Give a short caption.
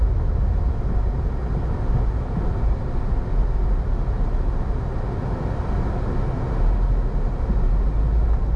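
A car driving on city streets: a steady low rumble of engine and road noise.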